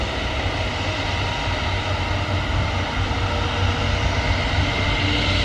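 Airbus A350 jet engines running at low taxi power: a steady rumble and hiss with a faint whine, growing slightly louder in the second half.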